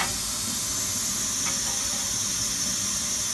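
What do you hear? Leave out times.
Air hissing steadily out of a hot-water boiler's heating line as it is bled while water refills the system after a circulator pump replacement.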